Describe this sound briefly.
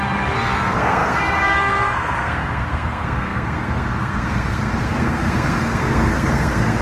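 Horn of an approaching Hitachi HBU-20 diesel locomotive: two long blasts.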